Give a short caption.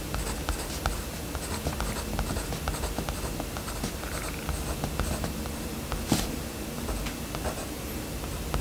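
Mechanical pencil scratching on sketchbook paper in many short, quick strokes while drawing fine line detail.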